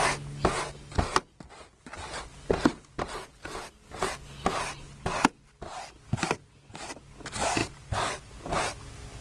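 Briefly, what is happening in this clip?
Hand scrub brush scrubbing sprayed truck floor carpet in quick back-and-forth strokes, with a few short pauses between runs.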